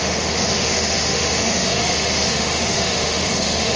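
An engine idling steadily, with no change in speed.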